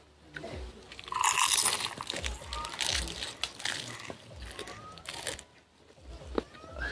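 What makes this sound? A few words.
chewing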